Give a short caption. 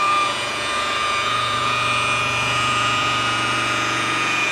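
A buffer (polisher) running steadily with a high motor whine as its spinning pad cuts compound into a boat's gelcoat.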